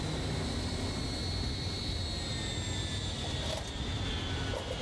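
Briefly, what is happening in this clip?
Airbus A320 jet engines running at taxi idle: a steady rushing noise with a high whine on top.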